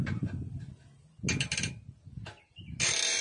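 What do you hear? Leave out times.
Hand tools working on a Hero HF Deluxe motorcycle engine.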